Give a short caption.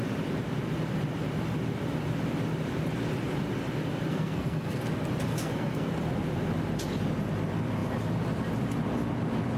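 Onboard running sound of a JR Central KiHa 75 diesel railcar: the diesel engine's steady drone under wheel and rail noise.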